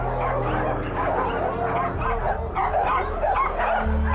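A pack of many dogs barking and yelping at once, thick and overlapping, growing louder from about halfway through, over a low steady hum.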